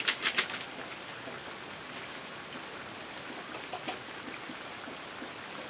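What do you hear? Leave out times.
Patin fish curry cooking in a wok.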